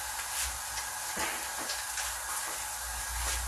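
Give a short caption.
Egg-coated toast frying in a nonstick pan: a steady, fairly faint sizzle with scattered small crackles and pops.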